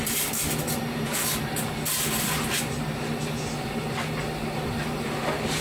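Brief rustles and light handling noises, mostly in the first half, as a paper towel is laid under the paint cup. A steady low hum runs underneath.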